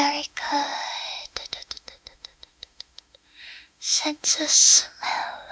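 A woman whispering and speaking softly close to the microphone. Between two phrases there is a quick run of soft clicks, about six a second, lasting roughly two seconds.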